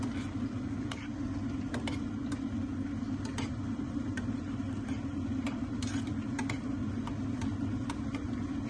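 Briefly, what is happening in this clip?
A pot of chopped red chillies, red pepper and onion simmering in water, with many small pops and clicks over a steady low hum, and a metal spoon stirring in the pot.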